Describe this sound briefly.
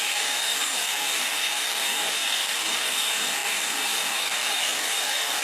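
Hand-held hair dryer blowing steadily: a loud rush of air with a thin high whine on top.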